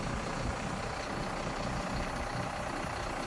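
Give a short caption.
Diesel engine of a Mercedes-Benz Atego 1224 truck idling steadily with a low hum.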